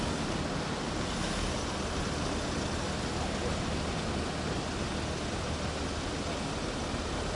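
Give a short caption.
Outdoor road traffic: a steady hiss of vehicles and running engines.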